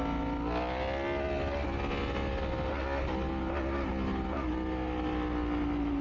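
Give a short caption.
Yamaha R1's crossplane inline-four engine running at cruising speed under a riding load.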